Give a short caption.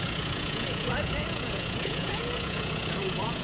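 Vehicle engine running steadily, a continuous low rumble heard from inside the cab.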